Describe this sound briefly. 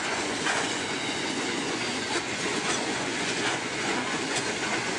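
Freight train hauled by two NR class diesel-electric locomotives.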